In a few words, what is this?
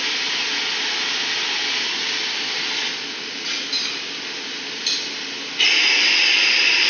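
torch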